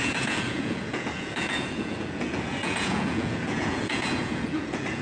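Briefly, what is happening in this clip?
Double-stack intermodal freight cars rolling past.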